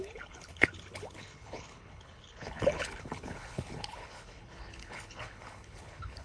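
Otters eating, with scattered sharp clicks and crunches and a brief squeak. The loudest is a single sharp snap about half a second in, and a busier cluster of sounds comes about two and a half seconds in.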